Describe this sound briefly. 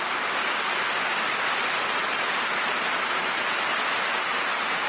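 Heavy downpour: a steady hiss of rain on roofs, trees and ground, with water streaming off a roof edge.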